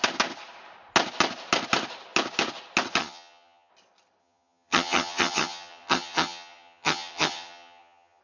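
Rapid handgun fire during a practical-shooting stage: quick strings and pairs of pistol shots, each with a short echo off the berms. The shots stop for about a second and a half midway while the shooter moves, then resume in fast pairs and end shortly before the close.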